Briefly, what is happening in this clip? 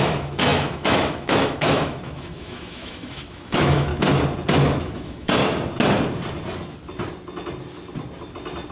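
Repeated sharp blows on the sheet-steel rear quarter panel of a Jeep Cherokee XJ as it is folded over along its crease.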